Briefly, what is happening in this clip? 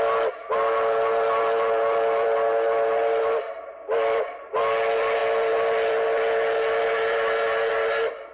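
Steam locomotive chime whistle sounding a chord of several notes at once, blown in a series of blasts: several long ones.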